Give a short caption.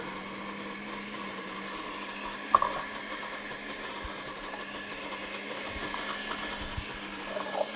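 Blender jars and lids being handled on a countertop.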